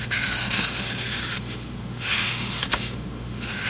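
Black Sharpie marker drawing circles on paper: a faint scratchy rub in three strokes of about half a second to a second each, with a small tap about three seconds in.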